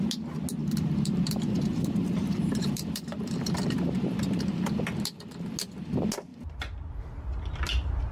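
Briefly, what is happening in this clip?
Screwdriver prying and breaking open the plastic case of a 12 V sealed lead-acid Power Wheels battery: many sharp clicks, snaps and cracks of plastic giving way, with metal scraping on plastic.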